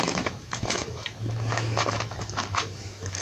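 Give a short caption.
Plastic Coca-Cola bottle crinkling and crackling in a hand.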